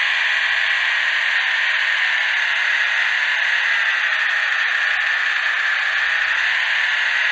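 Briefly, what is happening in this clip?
Stock electric motor and gears of a 1:32 Orlandoo Hunter OH32P02 RC crawler whining, heard close up from on board.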